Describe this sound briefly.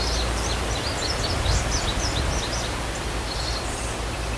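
Steady hiss under distant songbirds chirping and trilling high in pitch, in several spells.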